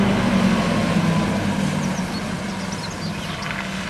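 A coach bus's diesel engine running as the bus moves off slowly: a steady low drone with a faint whine that falls slightly in pitch. Birds chirp faintly in the second half.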